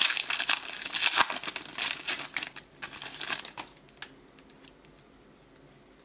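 Foil trading-card pack wrapper crinkling and tearing open for about four seconds, then only a few faint ticks as the cards are slid out and handled.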